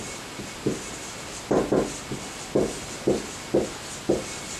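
Marker pen writing on a whiteboard: a run of about a dozen short strokes, roughly two a second, the loudest a pair about one and a half seconds in.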